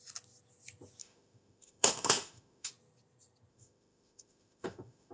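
Hands handling small tools and objects on a workbench: a run of light clicks and rustles. The loudest is a short rattle about two seconds in, and a sharp knock comes near the five-second mark.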